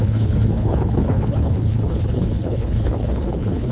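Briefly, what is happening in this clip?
A motorboat's engine running steadily under way, a low drone, with wind buffeting the microphone.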